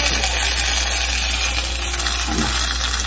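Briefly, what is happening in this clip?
Hot coconut-oil tempering of mustard seeds, shallots, dried red chillies and curry leaves sizzling as it hits a potato curry in coconut milk.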